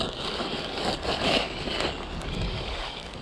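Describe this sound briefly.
Wind buffeting the microphone with a low rumble, over the crinkling and rustling of plastic bags and packaging being handled and pulled open.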